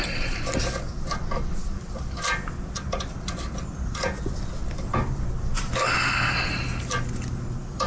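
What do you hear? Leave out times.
Small irregular metal clicks and scrapes of pliers gripping and working a bent steel cotter pin out of a castle nut on the front suspension.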